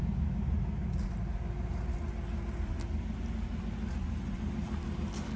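1967 Chevrolet Camaro SS's engine idling with a steady low rumble.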